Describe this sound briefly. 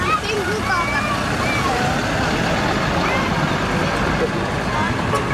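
Large truck's diesel engine running steadily as it drives slowly past.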